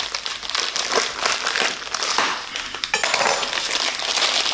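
Taped parcel wrapping crinkling and crackling as it is worked and torn open by hand, with a steady run of small sharp crackles.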